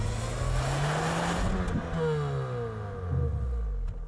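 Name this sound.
car engine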